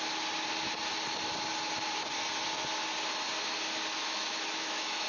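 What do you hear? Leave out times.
Jet aircraft engines running steadily: a constant whine over a rushing hiss that neither rises nor falls.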